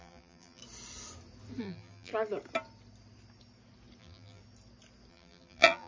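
Eating sounds from a bowl of soup: a short slurp about a second in, then a hummed "mm" of enjoyment that glides up and down in pitch, and a sharp click near the end.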